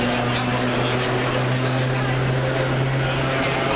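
Vintage New York City subway car running: a steady rumble with a low hum that rises slightly in pitch.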